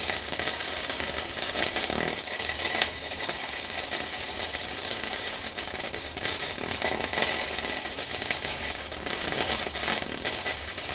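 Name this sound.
welder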